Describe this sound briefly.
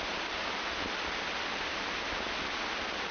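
Steady, even hiss with no distinct events: the background noise of an old film soundtrack between narration.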